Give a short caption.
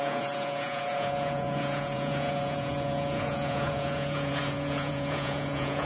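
Vac-Tron vacuum excavator running steadily, its suction hose drawing water and mud out of a catch basin: a loud, constant rush with a steady machine hum under it.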